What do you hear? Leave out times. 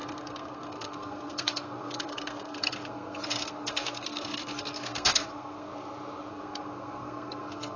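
Wood lathe running steadily with a large oak platter blank, a turning tool held against the spinning wood and rattling off it in fast runs of ticks and chatter as it bites the out-of-round, wobbling blank.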